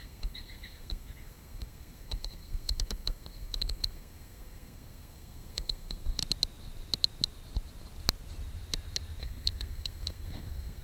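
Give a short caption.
Irregular clusters of sharp clicks and light scratches over a faint, steady high-pitched whine.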